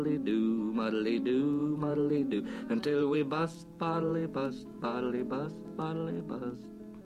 Kurt Vonnegut R.I.P. - Vonnegut reads Cat's Cradle
Germany